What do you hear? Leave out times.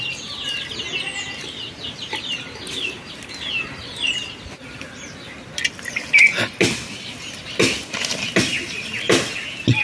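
Chicken being chopped with curved iron hand blades on a wooden log.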